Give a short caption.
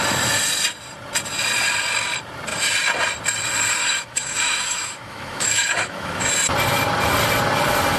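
Hand-held gouge cutting into a spinning wooden workpiece on a lathe: a loud scraping, shaving sound over the steady whine of the running machine.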